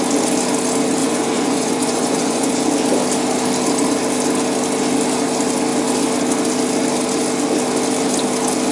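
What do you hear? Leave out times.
Aquarium pump humming steadily, with the water moving and bubbling in the tank, and a few faint ticks.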